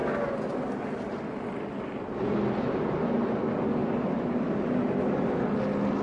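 NASCAR race truck engines running on the track, mixed with the general noise of the track, heard through a TV broadcast. The level rises a little about two and a half seconds in.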